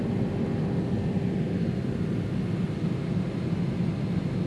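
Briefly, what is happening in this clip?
Steady cabin hum inside a parked Airbus A321-200 before pushback, the ventilation and onboard power running, with a thin steady whine through it.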